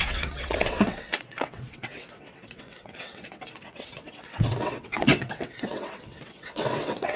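Close-up eating sounds: noodles being slurped and chewed in short breathy bursts, with a quiet stretch in the middle.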